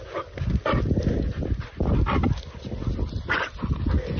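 Podenco hunting dogs giving a few short, sharp yelps spaced out over a few seconds while hunting.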